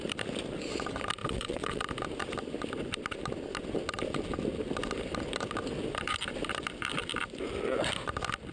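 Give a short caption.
Mountain bike ridden over a snow-covered root-and-rock singletrack: continuous rumble of tyres through loose fresh snow and the bike rattling, with many quick clicks and knocks as it rides over bumps.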